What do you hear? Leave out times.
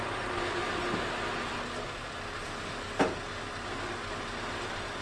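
Scania R650 V8 diesel engine running steadily while powering the Copma 1150 loader crane's hydraulics.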